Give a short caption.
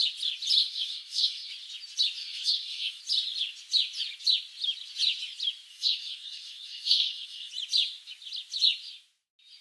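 Small birds chirping and twittering in a rapid, busy stream of high notes.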